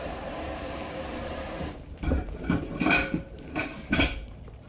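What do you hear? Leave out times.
Beaten eggs cooking in butter in a nonstick frying pan, a faint sizzle.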